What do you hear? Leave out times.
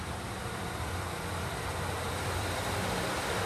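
Two coupled Class 153 diesel multiple units pulling away from the station, their diesel engines running under power with a steady low drone.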